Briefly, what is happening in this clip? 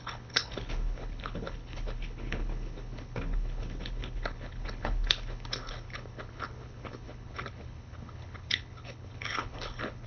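Close-miked chewing and biting of stir-fried chicken gizzards and onion, with many short, crunchy clicks throughout. A steady low hum runs underneath.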